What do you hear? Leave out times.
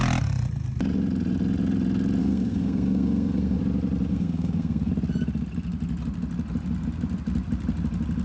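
ATV engines running and revving as quads work through mud.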